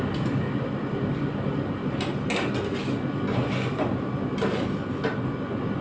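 Metal spatulas scraping across the chilled steel pan of an ice cream roll machine, several short scrapes a second or so apart, over the steady hum of the machine's refrigeration unit.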